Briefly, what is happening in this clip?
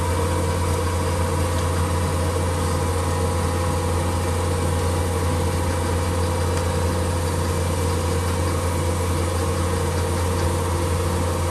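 Small metal lathe running at a steady speed, a constant low motor hum with a faint whine, while abrasive paper is held against the spinning tungsten workpiece to sand and finish it.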